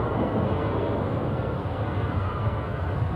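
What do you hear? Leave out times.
Boeing 777-300ER's twin GE90-115B turbofans at takeoff thrust.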